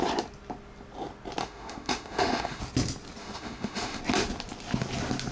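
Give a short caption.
Scissors cutting the packing tape on a cardboard parcel while it is handled: scattered rustles, crinkles and sharp clicks of tape and cardboard.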